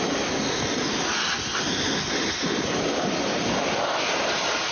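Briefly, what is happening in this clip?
Pressure washer spraying a jet of water onto a motorcycle to rinse it.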